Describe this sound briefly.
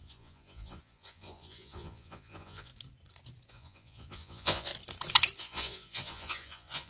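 Budgies cracking and hulling seed at a feeding dish: an irregular run of small cracks and clicks, with the newspaper under them crinkling and rustling as they shuffle about.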